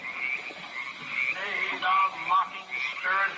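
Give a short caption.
A chorus of frogs croaking steadily.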